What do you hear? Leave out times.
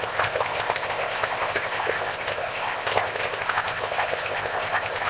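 Sheet of origami paper rustling and crackling under the fingers as it is folded and creased, with many small crackles over a steady hiss.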